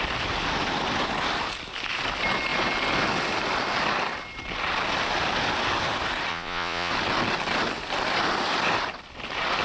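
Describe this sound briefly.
Skis scraping and carving on groomed piste snow, mixed with wind rushing over the camera microphone.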